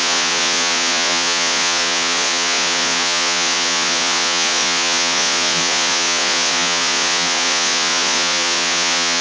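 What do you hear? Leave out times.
Steady, even hiss of a webcam microphone's noise floor, with no other sound.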